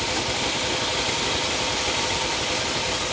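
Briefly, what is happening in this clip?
Sawmill machinery running steadily: a constant loud hum and whine with a few fixed tones that never change.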